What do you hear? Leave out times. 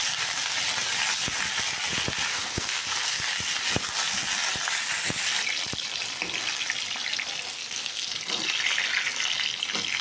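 Whole small eggplants dropped into hot oil in a kadhai, sizzling loudly.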